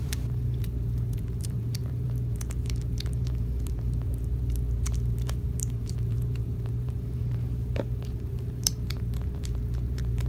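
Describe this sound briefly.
Two-week-old kitten eating wet cat food for the first time: irregular small wet clicks and smacks of its mouth working in the food, over a steady low hum.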